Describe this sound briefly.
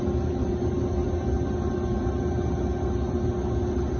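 HEM VT140HA-60 vertical band saw running with no cut under way: a steady machine hum with a constant mid tone over a low rumble, while its saw frame slowly tilts over.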